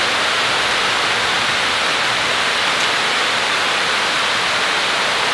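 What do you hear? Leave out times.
Steady, even rush of flowing river water, unchanging throughout.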